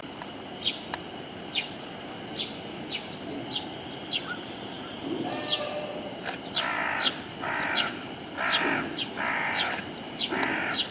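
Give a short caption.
Crows cawing in repeated runs of three or four caws, with short high chirps in between and a faint steady high tone underneath.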